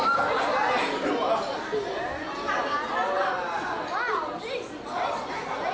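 Several people talking and chattering in a large hall.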